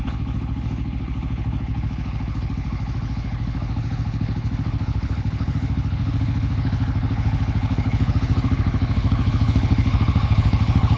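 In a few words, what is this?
ATV engine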